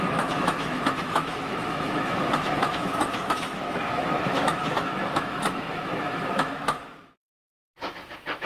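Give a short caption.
A steam-hauled train of wooden-bodied coaches rolling past close by.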